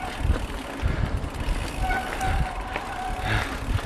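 Mountain bike ridden fast down a dirt singletrack: an uneven rumble from the tyres and frame over the bumpy trail, with a few sharp rattles and knocks. A thin whine comes in briefly at the start and again for about a second midway.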